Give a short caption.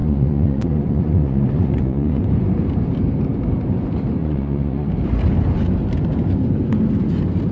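Jet airliner cabin noise: a steady low rumble of engines and rushing air on final approach.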